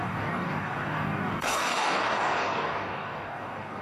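A single 9mm shot from a Glock 19X pistol about one and a half seconds in, followed by the clang of the steel target and a ring that dies away over about a second and a half.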